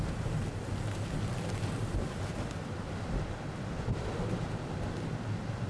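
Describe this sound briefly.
Blizzard wind gusting against the microphone.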